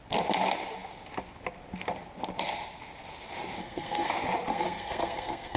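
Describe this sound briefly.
Gloved hands picking through scrap on a workshop floor: small metal parts clinking and knocking together and scraping on concrete, mixed with a plastic bin bag rustling. Irregular clatters.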